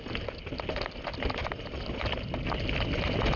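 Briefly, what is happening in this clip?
Mountain bike descending a rocky dirt trail: steady tyre and rushing noise with frequent sharp knocks and rattles as the bike runs over rocks and drops.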